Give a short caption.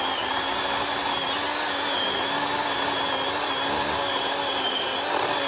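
A DeWalt DCM565 18V brushless cordless chainsaw cutting through a log.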